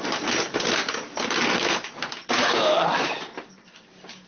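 Dry cat kibble rattling in quick clicks as it is poured into a metal bowl and scatters on a tile floor, loudest about two and a half seconds in and dying away about a second later.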